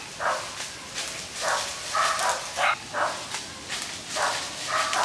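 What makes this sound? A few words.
dog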